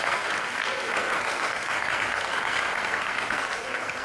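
Congregation applauding, the clapping slowly dying away towards the end.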